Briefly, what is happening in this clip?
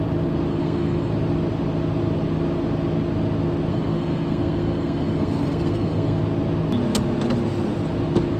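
Mobile crane engine running steadily, its note shifting a couple of times.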